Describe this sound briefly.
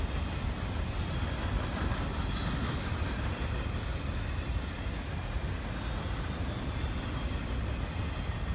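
Freight cars of a long freight train, boxcars and hoppers, rolling steadily past close by: the steady sound of steel wheels running on the rails.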